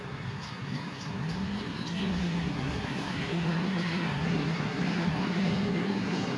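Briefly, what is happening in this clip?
A large intercity coach's diesel engine pulling away, its note rising and falling as it gathers speed, over a steady hiss of traffic on a wet road.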